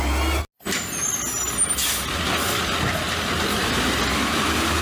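Garbage truck diesel engine running steadily. It cuts out for an instant under a second in, then another garbage truck's engine continues.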